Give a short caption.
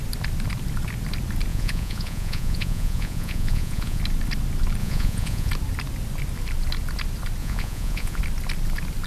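A cat lapping water from a tub.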